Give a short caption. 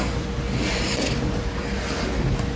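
Wooden spoon stirring stiff, still slightly sticky bread dough in a ceramic mixing bowl.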